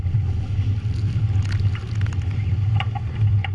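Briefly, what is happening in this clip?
Wind buffeting the action-camera microphone and water rushing past a Nacra 17 racing catamaran under sail.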